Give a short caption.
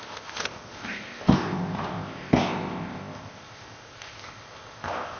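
Aikido partners' bodies hitting the mat in thrown breakfalls: a run of sharp thuds and slaps, about seven in all, each ringing in a large hall.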